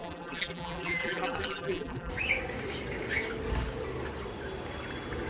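Budgerigars giving a few faint, short, scattered chirps.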